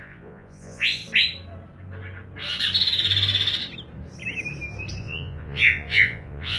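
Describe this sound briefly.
Caged kaso-kaso (tepus glagah) songbirds singing loudly in bursts.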